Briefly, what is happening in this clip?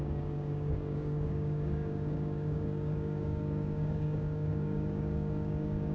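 Honda BF60 four-stroke outboard motor running steadily at high speed, its note holding one even pitch.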